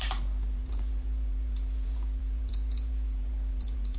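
A few scattered computer keyboard keystrokes and mouse clicks, a short cluster at the start and then single clicks about every second, over a steady low hum.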